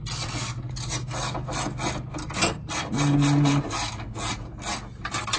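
Hand ratchet wrench loosening bolts on a car's front radiator support, its pawl clicking in quick rasping strokes, about four a second.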